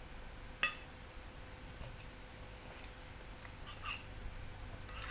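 Metal spoon and fork on a glass plate: one sharp clink with a short ring about half a second in, then lighter clicks and scrapes as food is pushed and broken apart on the plate.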